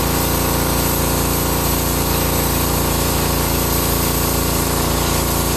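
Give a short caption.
Wilks USA TX625 petrol pressure washer running steadily under load, its 7 hp four-stroke engine humming while the turbo nozzle's jet hisses against a mossy paving slab, stripping the moss.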